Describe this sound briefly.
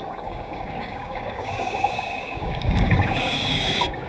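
Scuba diver breathing through a regulator underwater.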